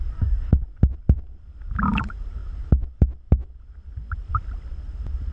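Fingertip tapping on a GoPro's waterproof housing: two sets of three sharp taps, each tap about a third of a second apart, over a low sloshing rumble of sea water against the case. A short muffled sound comes between the two sets.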